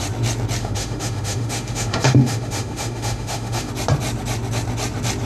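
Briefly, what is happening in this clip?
Metal spoon scraping and working through a potato, onion and egg mixture in a frying pan, with about half a dozen sharp clinks of the spoon against the pan, over a steady low hum.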